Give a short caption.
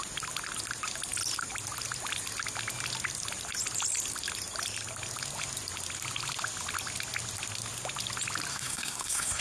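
Water pouring steadily in a thin stream into a round water basin, splashing and trickling as the basin overflows into a puddle.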